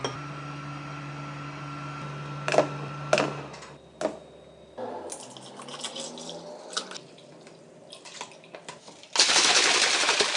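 Frozen mango chunks clinking into a glass bowl, then soy milk poured into a plastic protein shaker. Near the end the shaker is shaken hard for about two seconds, its liquid sloshing loudly.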